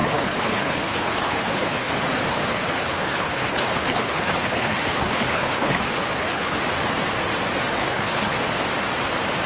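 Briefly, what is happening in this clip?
Steady, even hiss of outdoor forest ambience throughout.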